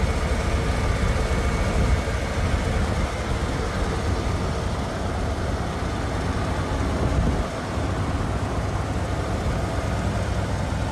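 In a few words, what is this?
car engine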